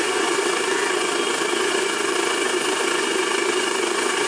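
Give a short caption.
Steady roaring din of a roadside frying stall: a large wok of hot oil bubbling as banana slices fry, mixed with street traffic.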